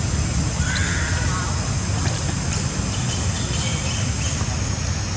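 Outdoor ambience: a steady high-pitched insect drone over a low rumble, with a few faint, short animal calls about half a second in and again around the middle.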